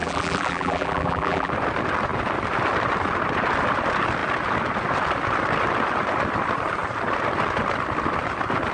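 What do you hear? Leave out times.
Steady road and wind noise heard from a moving vehicle.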